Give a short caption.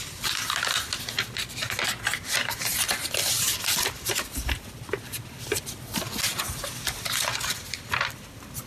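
A sheet of origami paper being folded and creased by hand on a wooden tabletop: irregular rustling, crinkling and short scraping strokes as fingers press and run along the folds, with a few brief pauses.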